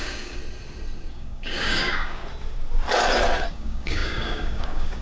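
A person's breathy sighs and huffs close to the microphone, four in a row, the loudest about two and a half seconds in.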